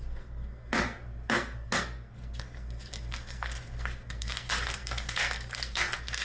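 A 4 oz bag of Bones Coffee ground coffee crinkling and crackling as it is handled and opened. Two sharp crackles come near the start, followed by a dense run of crinkling to the end.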